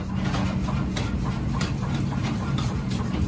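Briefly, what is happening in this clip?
A machine motor running steadily with a low hum, with irregular sharp knocks and taps over it.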